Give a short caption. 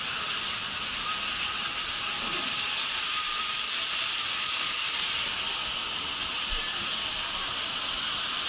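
Steady hiss of rushing water in a launch-capsule water slide.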